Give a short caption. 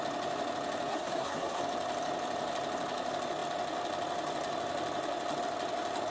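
Bernina sewing machine running steadily at constant speed, sewing a wide, close-set satin stitch along the edge of a fabric notebook cover.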